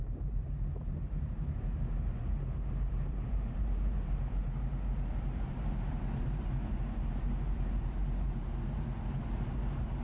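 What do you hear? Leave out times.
Steady low drone of a passenger ferry's engines under way, with wind buffeting the microphone and a rush of sea noise.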